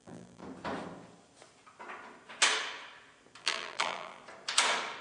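The steel tailgate of a 2004 Chevy Silverado pickup clunking against its hinges and latches as it is lifted and seated: about six sharp metallic knocks, each ringing briefly, the loudest about two and a half seconds in.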